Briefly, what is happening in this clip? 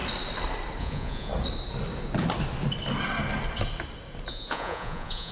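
Badminton play on a wooden hall floor: athletic shoes squeaking sharply and often as players shift and lunge, with a few sharp racket-on-shuttlecock hits.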